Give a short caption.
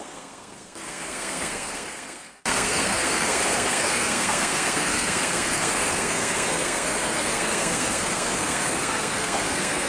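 Steady, loud rush of a tall waterfall plunging into a pool.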